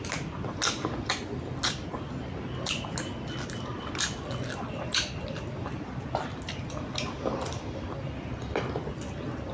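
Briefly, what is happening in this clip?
Close-miked eating sounds of a man chewing instant noodles and sausage.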